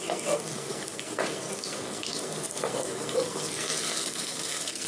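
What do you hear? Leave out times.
Masoor dal fritters deep-frying in hot oil in a kadai: a steady crackling sizzle.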